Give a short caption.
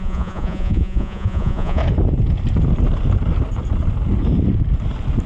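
Wind buffeting the camera microphone of a mountain bike ridden fast downhill on a dirt trail, mixed with the rumble and rattle of the bike's tyres and frame over the ground. The noise is loud and continuous.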